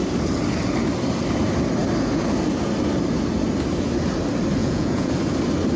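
Ocean surf breaking: a steady, even roar with no single wave crash standing out.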